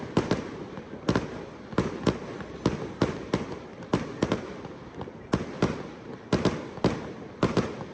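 Fireworks display: aerial shells bursting in a rapid, irregular series of sharp bangs, about two a second, each trailing a short echo.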